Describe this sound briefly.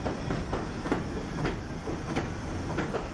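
New York City subway 1 train running along elevated track, its wheels clattering rapidly over the rail joints with a steady rumble.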